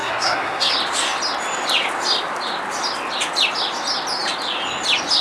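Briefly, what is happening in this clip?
A flock of house sparrows chirping: many short chirps that overlap and never stop, over a steady background noise.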